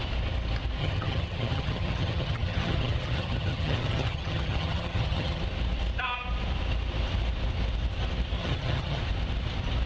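Steady low rumble with a haze of outdoor background noise, and a brief wavering high-pitched call about halfway through.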